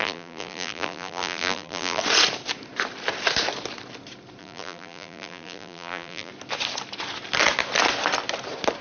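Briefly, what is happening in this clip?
A plastic infusion bag and a padded nylon carry bag being handled.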